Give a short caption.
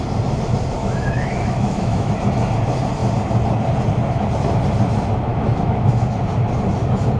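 A Kawasaki Heavy Industries C151 metro car with GTO-VVVF traction, running along the track as heard from inside the carriage: a continuous rumble of running noise.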